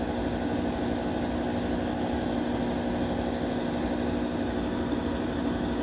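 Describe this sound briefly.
A steady machine hum with several fixed tones over a faint hiss, unchanging throughout.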